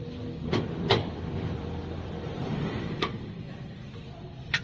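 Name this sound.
cable plug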